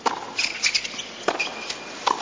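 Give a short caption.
Tennis ball struck by rackets on a hard court.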